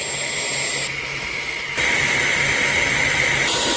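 Sovol SV01 Pro 3D printer running mid-print: a steady fan hiss, with a faint high whine that joins about two seconds in and stops shortly before the end.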